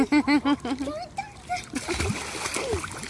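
A child in a swimming pool, first making a quick run of four short vocal sounds, then pool water splashing around him as he moves his arms through it for about a second, with more of his voice near the end.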